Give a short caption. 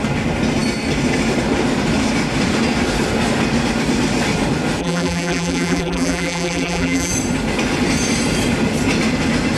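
Freight train cars rolling past: a steady rumble of steel wheels on the rails with clickety-clack as the wheels cross rail joints.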